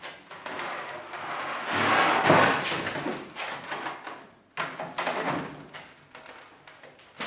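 A heavy steel welding table of 10 mm plate, about 50–60 kg, scraping and grinding across a wooden work table as it is levered and tipped onto its side. There are two long scrapes and a sharp metal knock near the end.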